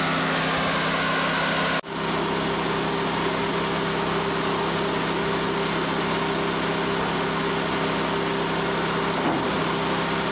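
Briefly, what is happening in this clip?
Timberking 1600 portable band sawmill's engine running steadily and loud.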